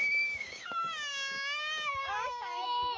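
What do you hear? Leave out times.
A small child's high-pitched voice.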